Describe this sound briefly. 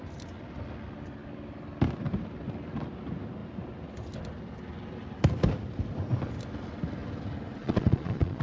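Aerial firework shells bursting at a distance.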